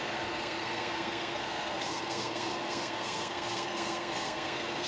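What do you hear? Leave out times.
Belt sander running with a steady hum while the edge of a glued-up cherry and walnut bowl is held against the moving belt, giving a continuous grinding rub of wood on abrasive. This is the edges being smoothed after glue-up.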